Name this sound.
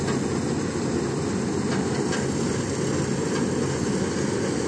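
combine harvester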